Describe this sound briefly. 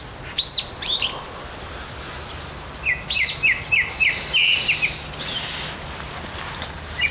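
Brown-eared bulbul calling.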